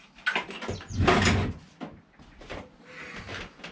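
Clicks, knocks and clatter of hand-handled metal parts as a lawnmower's dead-man control bar is taken off, with a louder rattle about a second in.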